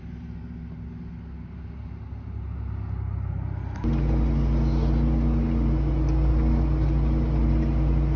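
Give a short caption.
Engine and road noise inside a moving pickup cab.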